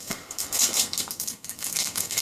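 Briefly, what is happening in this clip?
Small needle packet being worked open by hand: crinkling and small clicks.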